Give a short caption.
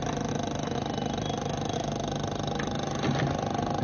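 A steady droning hum, with a few light knocks and scrapes of a firefighter's gear and air-pack bottle against a wooden stud frame as he works it free.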